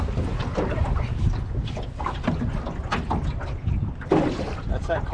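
Wind buffeting the microphone and water moving around a small flat-bottom boat on open water, a steady low rumble with a few short knocks.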